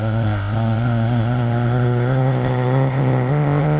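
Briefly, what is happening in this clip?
Yamaha Tracer 900's inline-three engine pulling at motorway speed.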